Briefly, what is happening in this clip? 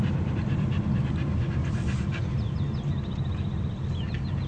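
A dog panting in a car, over the steady low rumble of the car driving on a paved road.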